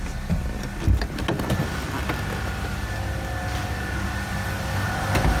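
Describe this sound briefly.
Ford Duratec HE 2.0 (CJBB) inline four-cylinder petrol engine idling steadily. It is heard first from inside the cabin.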